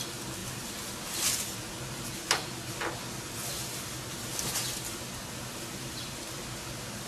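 Steady low hum with a few short scrapes and a click as a hex key is worked in an air conditioner outdoor unit's service valve, closing the valve to pump the refrigerant down.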